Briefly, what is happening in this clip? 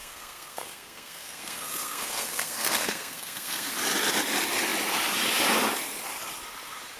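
Skis hissing and scraping on packed snow, mixed with wind on the microphone.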